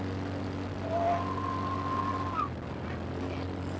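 Small vehicle engine running steadily with a low hum. About a second in, a thin steady tone sounds for a second and a half and ends with a short upward slide.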